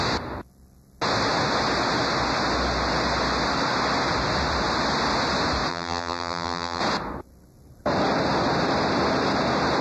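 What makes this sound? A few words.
static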